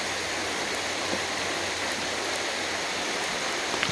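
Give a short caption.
A shallow river running steadily over stones, a constant rush of water.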